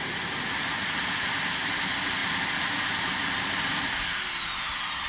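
Homemade turbojet engine with a new compressor wheel running with a rushing exhaust and a high turbine whine. About four seconds in, the whine starts to fall steadily as the engine spools down.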